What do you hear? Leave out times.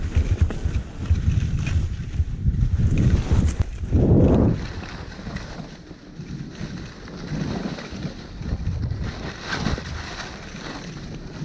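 Skis sliding and scraping over snow on a downhill run, with wind rushing over the camera microphone.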